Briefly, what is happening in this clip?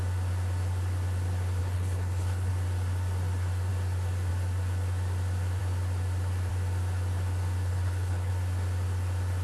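Steady, loud low hum with a faint hiss over it, unchanging throughout, typical of background noise on a home webcam recording.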